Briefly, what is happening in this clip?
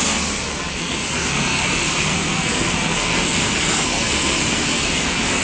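Diesel bus engines idling in a bus terminal, a steady low rumble with general traffic noise.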